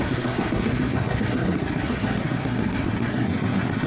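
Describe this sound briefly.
Small fishing boat's engine running steadily at an even speed, a low, constant hum.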